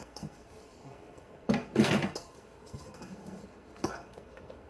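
Metal rotisserie spit and its prong forks clanking and scraping against a stainless steel bowl as a roasted chicken is worked off the spit, with the loudest clatter about two seconds in and a sharp knock near the end.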